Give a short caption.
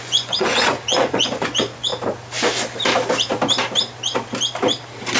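Newly hatched chicks peeping rapidly and continuously in short, high chirps, with scattered clicks and taps among them.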